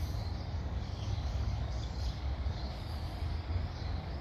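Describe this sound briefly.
Garden ambience.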